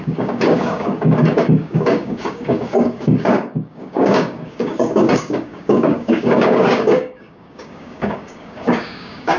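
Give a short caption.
Kitchen clatter: many quick knocks and clicks of things being handled, as of cupboard doors, drawers and dishes.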